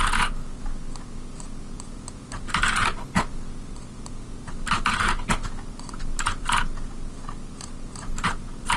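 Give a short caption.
Computer keyboard typing in short bursts of keystrokes, about six bursts with pauses between them.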